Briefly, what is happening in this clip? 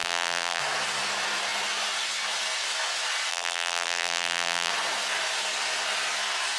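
Harbor Freight pneumatic needle scaler hammering scaly rust off a steel truck frame rail: a short burst.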